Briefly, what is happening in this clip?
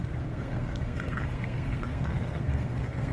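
Technivorm Moccamaster drip coffee brewer heating water and brewing: a faint steady bubbling hiss with a low hum and light scattered crackles.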